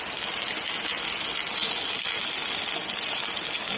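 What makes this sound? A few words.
sizzling steak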